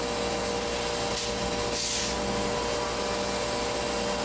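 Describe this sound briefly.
Steady hum of shop machinery, with four short high rustles of thin styrene plastic sheets being flexed and handled.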